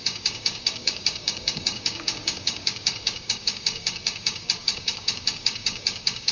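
Rapid, even mechanical ticking, about six ticks a second, high and sharp, stopping abruptly near the end.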